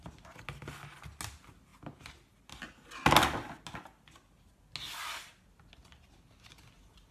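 Cardstock being handled and folded by hand, with small rustles and scrapes. A sharp knock a little before halfway, then a brief rubbing hiss of paper about five seconds in.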